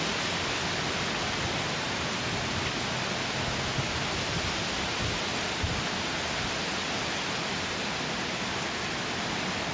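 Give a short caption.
Steady rain from a hurricane rainstorm, an even hiss.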